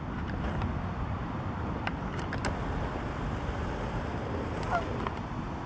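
Wind rumbling steadily on the microphone, with a single short Canada goose honk about four and a half seconds in and a few sharp clicks.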